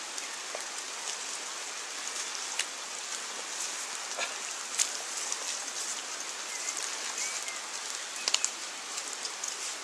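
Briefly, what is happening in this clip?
Steady, even rush of a wide, fast-flowing river, with a few faint scattered clicks and ticks.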